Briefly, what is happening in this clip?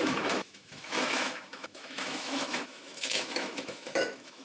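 Handling noises.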